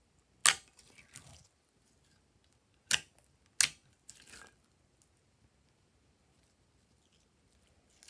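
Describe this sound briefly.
Hands pressing, kneading and stretching glossy slime in a glass dish.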